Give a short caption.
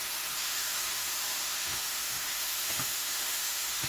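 Chopped green pea pods and onion sizzling in hot oil in a frying pan while being stirred, with several short knocks of the cooking spoon against the pan.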